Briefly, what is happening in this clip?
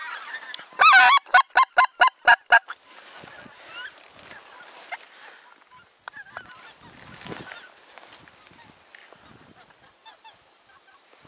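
Goose honking in quick, evenly spaced runs of loud calls: four runs of rapid honks and one long wavering call.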